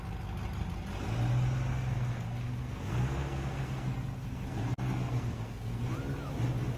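Truck engine running hard under steady load while a swamped pickup is pulled out of a pond; the low engine note comes up strongly about one and a half seconds in and holds with a couple of short dips.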